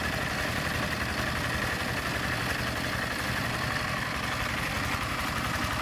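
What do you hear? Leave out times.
Two-wheel hand tractor's single-cylinder diesel engine running steadily while ploughing through wet paddy mud.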